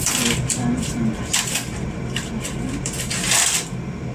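A few short rustling, handling noises, like paper or objects being moved about, with the longest and loudest near the end.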